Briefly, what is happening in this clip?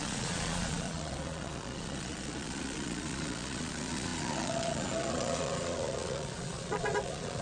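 Vehicles running on a wet, potholed road with a car horn honking.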